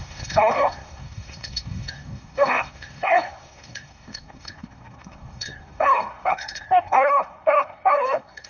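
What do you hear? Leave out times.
A beagle bays in short repeated calls that come in bunches.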